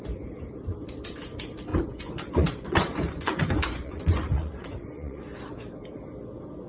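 A quick run of sharp clicks and taps with a few duller thumps, lasting about three and a half seconds from a second or so in: a Belgian Malinois's claws and paws on a ceramic tile floor as the dog moves.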